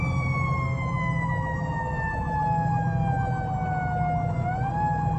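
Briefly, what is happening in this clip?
Fire engine's Federal Q2B mechanical siren heard from inside the cab.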